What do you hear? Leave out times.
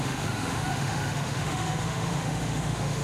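A minivan's engine held at high revs as its wheels spin in deep mud, the pitch wavering slightly as it strains.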